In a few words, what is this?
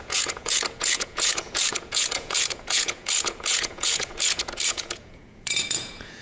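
ratchet wrench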